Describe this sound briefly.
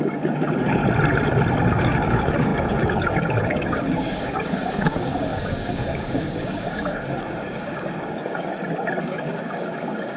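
Muffled underwater noise recorded by a camera in its housing on a scuba dive: a steady watery rush with divers' exhaled regulator bubbles.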